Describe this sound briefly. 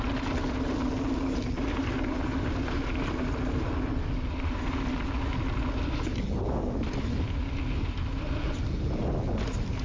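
Strong wind buffeting an action camera's microphone, mixed with the tyres and drivetrain of a Cube Stereo One77 full-suspension mountain bike rolling down a dirt trail. The roar is steady and loud, with a couple of brief dips.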